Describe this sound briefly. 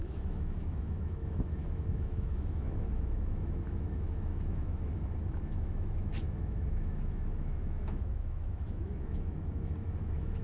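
Motor yacht's engines running at low speed during slow close-quarters maneuvering, a steady low rumble mixed with wind on the microphone.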